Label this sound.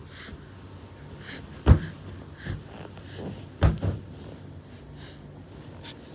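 room tone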